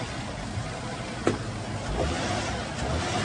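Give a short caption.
V6 engine running in the engine bay, swelling in level a few times as it is run up.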